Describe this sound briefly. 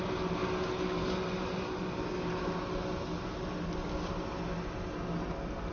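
Small motorboat's outboard engine running steadily as it crosses the water, a droning hum that slowly fades as the boat moves away.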